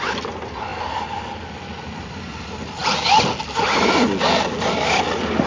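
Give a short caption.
Radio-controlled truck driving on a dirt track: its motor whine rises and falls with the throttle over tyres scrabbling on loose dirt.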